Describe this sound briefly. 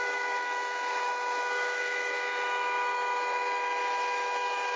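A car horn blaring without a break, a steady two-note chord over a constant hiss. It is the horn of an SUV engulfed in flames, stuck on as the fire burns through its wiring.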